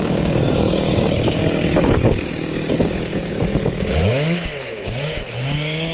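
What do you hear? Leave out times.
Large Stihl two-stroke chainsaw cutting through a trembesi trunk at high revs.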